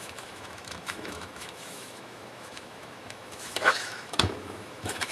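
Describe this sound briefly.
A plastic laptop display bezel being pried off the lid.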